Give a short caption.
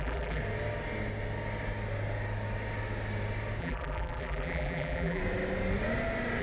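Caterpillar 769C off-highway dump truck's V12 diesel engine running steadily as the truck drives, heard from inside the cab.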